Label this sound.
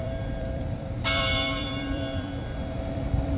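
church bell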